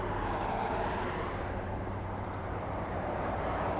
klaxon 00:01:48,00000000
grincements remorques travaux ? 00:01:56,00000000
instant calme 00:04:38,44379167
passage engin de chantier 00:06:20,00000000